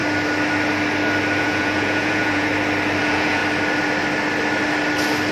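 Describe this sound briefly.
Automatic side sealing machine running: a steady mechanical hum with a couple of held tones.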